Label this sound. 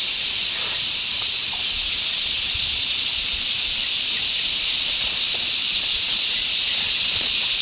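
insects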